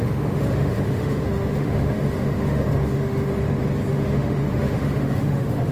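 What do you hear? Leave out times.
Mercedes-Benz O500U city bus's rear-mounted six-cylinder diesel engine running, heard from inside the bus.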